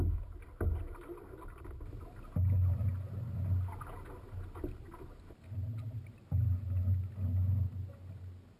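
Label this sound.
paddle boat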